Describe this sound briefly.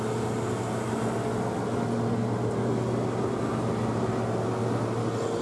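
Several combine harvesters' engines running together in a demolition derby, a steady loud drone.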